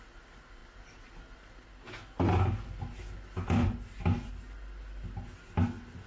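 A handful of hard knocks and clunks from kitchen things being handled and set down on the worktop, about five of them starting a couple of seconds in, the loudest near the middle.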